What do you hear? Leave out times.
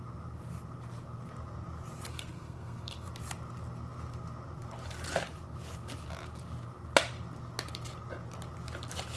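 Clear plastic shrink wrap on an instant noodle cup being picked at and peeled off: crinkling with scattered sharp cracks.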